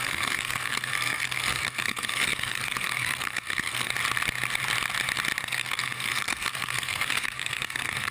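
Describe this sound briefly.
Car driving at speed on a rain-soaked road, heard from a camera mounted on its hood: a steady rush of wind, rain and tyre spray over a low engine hum, with many small ticks, typical of raindrops striking the camera housing.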